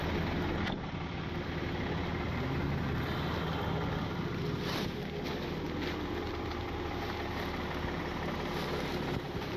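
Tow truck's engine idling steadily, with a single sharp knock about half a second in.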